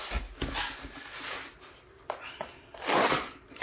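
A taped cardboard box being cut and opened: scattered clicks and scrapes of a cutter and cardboard, then a louder rip a little over three seconds in as a flap is pulled free, and one last click near the end.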